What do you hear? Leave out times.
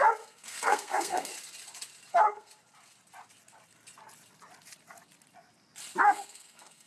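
Central Asian Shepherd dog (Alabai) barking at a ram through a chain-link fence.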